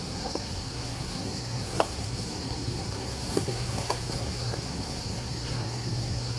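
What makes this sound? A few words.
insects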